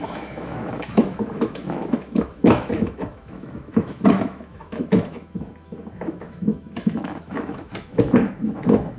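Irregular plastic clacks, knocks and rattles as a fish finder and its plastic mounting bracket are handled and fitted together by hand, with louder knocks about half a second in, near the middle and toward the end.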